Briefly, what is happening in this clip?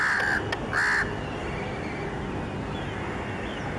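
Crows cawing.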